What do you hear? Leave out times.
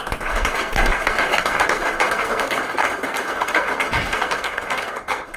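Audience applauding: a few scattered claps.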